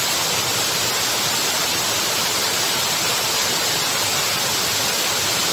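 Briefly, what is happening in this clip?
Waterfall rushing: a strong, steady noise of falling water that does not change.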